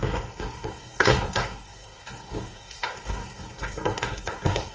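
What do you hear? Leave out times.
Breaded prawns deep-frying in an electric fryer.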